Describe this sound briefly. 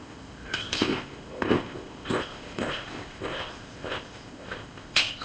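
Tortilla chip loaded with salsa being bitten and chewed close to the microphone.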